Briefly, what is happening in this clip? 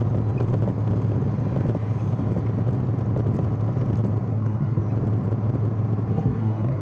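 Steady low drone of a moving vehicle's engine and road noise, heard from inside the vehicle, holding even throughout.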